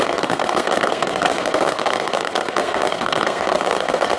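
Fireworks bursting overhead: a dense, unbroken run of rapid sharp crackling pops, many a second, from shells bursting into showers of sparks.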